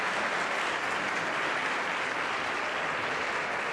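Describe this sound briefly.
Lecture-hall audience applauding, steady sustained clapping.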